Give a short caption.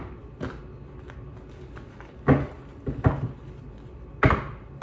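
A tarot deck being shuffled by hand: about half a dozen sharp card slaps and thuds.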